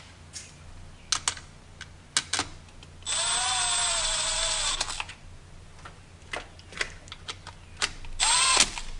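Cordless power tool running down timing chain tensioner bolts on a Ford 4.6 L 2-valve V8: a motor whine of about two seconds some three seconds in, then a shorter half-second burst that rises in pitch near the end. Light clicks of metal parts and tool handling come in between.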